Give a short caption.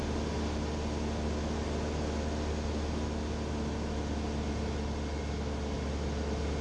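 Grumman Tiger's 180 hp four-cylinder Lycoming engine and propeller running steadily in flight, heard from inside the cabin as a loud, even drone with a deep hum and a steady pitched tone that doesn't change.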